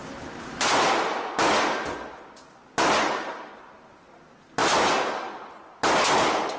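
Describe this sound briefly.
Springfield XD 9 mm semi-automatic pistol firing about twenty shots, some spaced out and some in quick strings, each with a long echoing decay in an indoor range.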